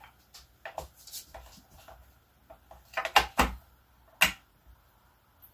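Light tapping and clacking as a stamp on a stamping block is inked from an ink pad and pressed onto card. The run of small taps gives way to a few sharper knocks a little past halfway, then one more about a second later.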